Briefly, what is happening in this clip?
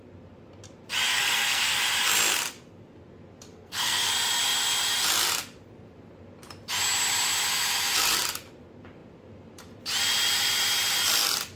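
A DeWalt Atomic cordless drill on a low torque setting runs head-stud nuts down onto a VQ37VHR cylinder head, just snugging each one.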